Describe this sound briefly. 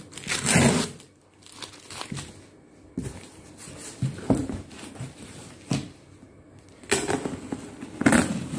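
Cardboard shipping box being opened by hand: irregular bursts of rustling, scraping and tearing of cardboard and packing tape.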